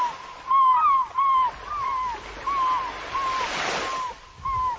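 Seagulls crying: a string of short calls, two or three a second, with a swell of surf washing in about four seconds in.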